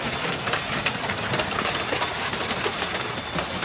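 A heavy storm downpour striking parked cars and pavement: a dense, even clatter of many small hits.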